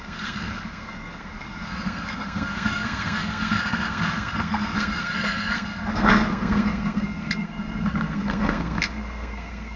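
Cessna 150's Continental O-200 four-cylinder engine and propeller throttled back to idle for landing, heard inside the cabin with airflow noise. About six seconds in comes a single loud thump, the wheels touching down, then the rumble of rolling on the runway with a couple of sharp clicks.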